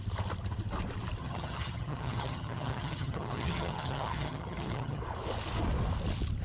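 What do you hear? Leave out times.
ATV engine running steadily while riding, with rushing wind noise on the microphone.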